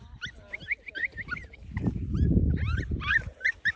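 F1B mini goldendoodle puppies yipping and whimpering in short, high calls, several a second. A low rustling noise rises about halfway through.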